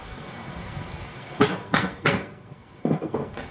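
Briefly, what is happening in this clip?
Metal parts and tools clinking and knocking as a motorcycle wheel hub's collar and bearing are taken out.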